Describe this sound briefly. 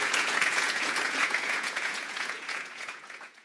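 Audience applauding.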